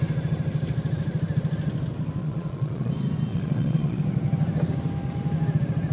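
Motorcycle engine running steadily, with a fast, even throb.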